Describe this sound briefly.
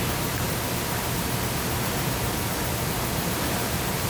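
Steady hiss with a faint low hum.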